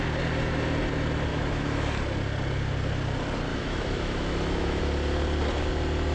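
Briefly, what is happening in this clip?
Motor scooter engine running while being ridden, its pitch slowly rising and falling with the throttle over a steady low rumble.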